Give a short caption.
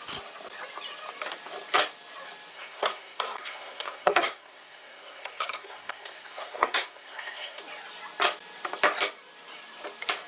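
Scattered clicks and taps of hand tools on a wooden workbench.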